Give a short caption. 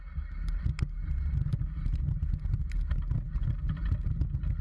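Dog scooter rolling fast over a rough gravel and mud trail: a loud, steady rumble full of rattles and clicks from the wheels and frame.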